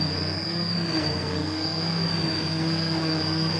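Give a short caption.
Fendt 820 tractor driving a JF 1100 trailed forage harvester chopping grass, with a John Deere 7310R tractor running alongside: a steady engine drone under a high steady whine from the harvester. It grows louder.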